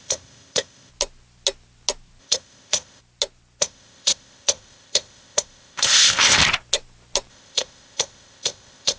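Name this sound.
clock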